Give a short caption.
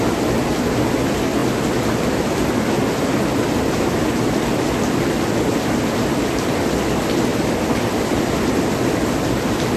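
Heavy rain falling steadily, a dense even hiss with no breaks or thunder claps.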